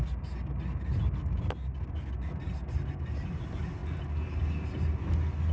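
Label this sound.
car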